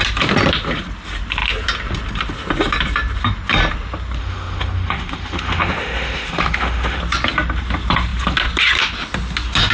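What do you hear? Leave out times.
Metal sockets and hand tools clinking and clicking against each other and the plastic tray of a socket-set case as sockets and a ratchet are picked out, in irregular knocks and rattles.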